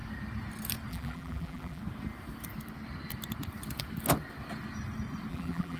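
Light clicks and jingling of a key fob, then, about two-thirds of the way in, one sharp clunk as the 2018 Ford F-150's remote tailgate release unlatches the tailgate and it starts to lower. A steady low rumble runs underneath.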